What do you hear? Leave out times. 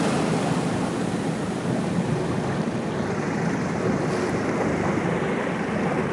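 Steady wash of calm sea water with wind noise on the microphone, and a faint low engine hum underneath.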